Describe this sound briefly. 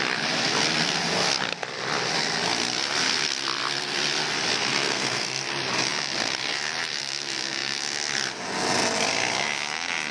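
Racing ATV (quad) engines revving hard on a motocross track, their pitch climbing and dropping over and over as the riders accelerate and back off.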